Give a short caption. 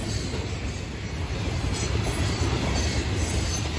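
Florida East Coast Railway freight train's hopper cars and box cars rolling past close by: a steady low rumble of steel wheels on rail, with a regular run of clicks as the wheels cross the rail joints.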